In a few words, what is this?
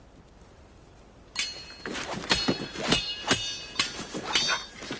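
sword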